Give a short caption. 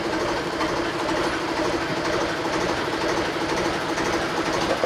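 Small narrowboat's inboard diesel engine chugging at idle.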